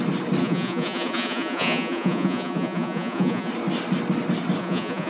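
Marker pen writing on a whiteboard: a run of short, faint scratchy strokes, with one sharp tap about one and a half seconds in.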